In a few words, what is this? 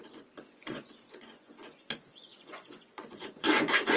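jeweller's saw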